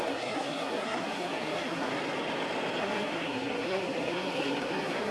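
Radio-controlled model Scania truck's sound module playing a heavy diesel engine running steadily at idle.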